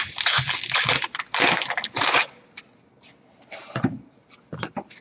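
A foil trading-card pack wrapper crinkling and tearing as it is opened, in a dense crackly run of about two and a half seconds. After that come a few light clicks and rustles as the cards are handled.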